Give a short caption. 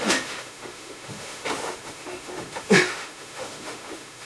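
Light knocks and bumps of a tall wooden bookcase being handled and shifted into place by hand.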